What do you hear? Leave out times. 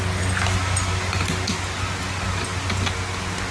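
Scattered light clicks and taps from a plastic drink bottle and its screw cap being handled, over a steady low hum.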